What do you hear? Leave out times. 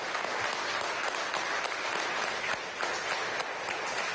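A roomful of people applauding steadily, with voices rising and falling over the clapping several times as people call out.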